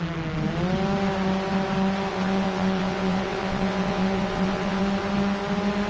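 Quadcopter drone's propellers whining. The pitch sags at the start, climbs back about half a second in, then holds steady as the drone hovers.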